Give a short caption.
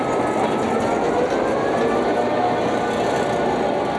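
Diesel locomotive rolling slowly past at close range during switching: a steady noise of wheels on the rail and the running gear, with a thin wavering whine over it.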